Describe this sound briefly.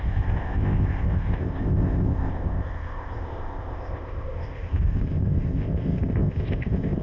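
Wind buffeting the microphone of a chest-mounted GoPro Hero3 while cycling, a loud steady rumble with occasional sharp clicks.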